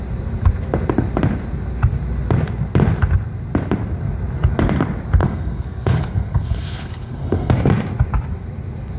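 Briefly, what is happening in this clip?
Aerial fireworks display.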